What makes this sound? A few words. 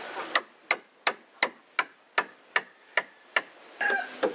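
wood carving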